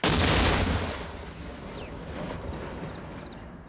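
A single loud blast from a rocket-launcher round on a firing range, hard enough to overload the microphone. It is followed by a rolling echo that fades away over about two seconds.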